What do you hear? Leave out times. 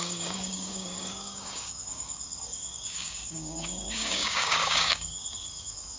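Steady high chirring of crickets, with several short, low calls from kittens squabbling over a caught gecko, one of them bending in pitch.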